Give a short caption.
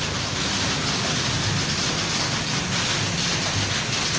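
Heavy rain falling steadily, heard from inside an open-fronted shop.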